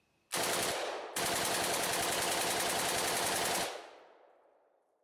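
Egyptian Maadi AK-47 rifle in 7.62×39mm firing rapidly in two strings: a short one about half a second in, then after a brief pause a longer string of about two and a half seconds, its echo trailing off afterwards.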